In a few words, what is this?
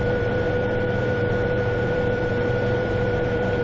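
electrical hum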